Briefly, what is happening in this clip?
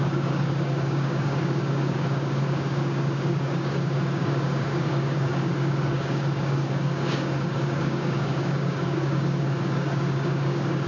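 Steady electrical hum from a running TIG welding machine, unchanging in level.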